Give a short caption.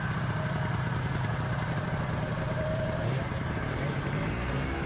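Vintage two-stroke snowmobile engine running loud and steady at idle.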